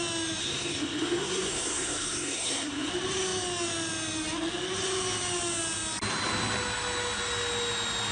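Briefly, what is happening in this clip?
Handheld rotary tool running with a polishing bit against a metal lock shackle.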